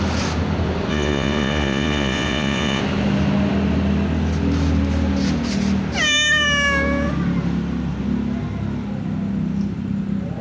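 Ginger kitten giving one loud meow about six seconds in, dipping slightly in pitch and then holding, over a steady low hum; a couple of much fainter calls follow near the end.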